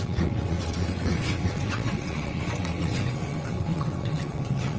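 Wooden chopsticks stirring sugar into warming milk in a small metal saucepan, making light, irregular scrapes and taps against the pan, over a steady low hum.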